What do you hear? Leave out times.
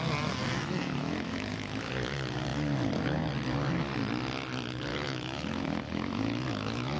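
Several open-class (MX1) motocross bikes racing past, their engines revving hard and easing off through corners, with the pitch constantly rising and falling as the bikes overlap.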